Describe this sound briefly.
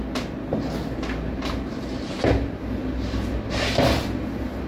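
Slip-on canvas sneakers being pulled off and dropped to the floor.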